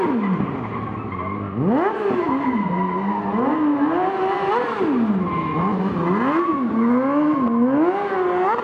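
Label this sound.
motorcycle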